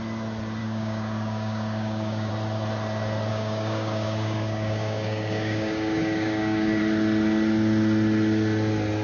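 Backpack leaf blower running steadily: a small engine drone under a rush of air, the air noise swelling louder about six and a half seconds in and easing off just before the end.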